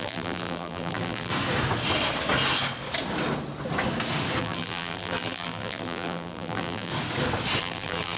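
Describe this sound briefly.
Automatic packing machine for microwave popcorn bags running: a loud, dense clatter and hiss of its mechanisms.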